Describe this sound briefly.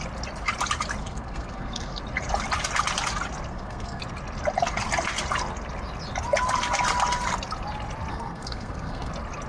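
Water trickling steadily into a metal basin, with splashes and knocks as a plastic cup is dipped and scooped through the water.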